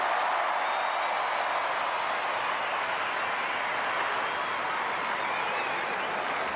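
Large stadium crowd applauding steadily as a player is presented with his premiership medallion.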